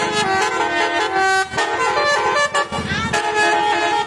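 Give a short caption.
Telolet multi-tone air horn on a Jetbus 3 coach playing a tune ('basuri' style) in held notes that step from pitch to pitch.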